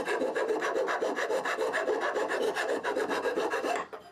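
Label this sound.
rasp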